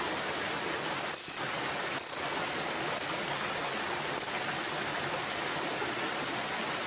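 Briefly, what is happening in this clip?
Small mountain brook trout stream running over rocks, a steady rush of water, with a few brief high-pitched ticks now and then.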